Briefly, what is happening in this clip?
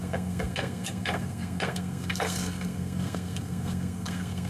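Rusty metal emergency-brake cable conduit of a 2000 VW Golf being wiggled and twisted loose under the car: irregular metallic clicks and clinks, over a steady low hum.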